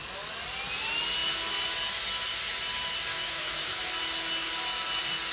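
Robot vacuum cleaner's motor starting up: a whine that rises in pitch over about the first second, then runs steadily with an even rushing hiss.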